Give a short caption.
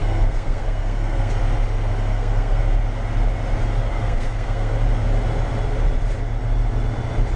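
Inside the cab of a 2006 IC CE200 school bus cruising on the highway: its VT365 V8 turbo-diesel runs steadily under load, over road and tyre noise, with a few light cabin rattles.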